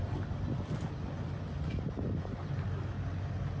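A vehicle engine idling with a steady low hum, with a faint voice heard briefly about two seconds in.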